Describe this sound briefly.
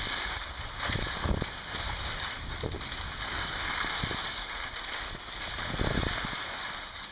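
Skis scraping and hissing over icy, hard-packed snow on a downhill run, with wind rumbling on the microphone and several low thumps from bumps in the ride.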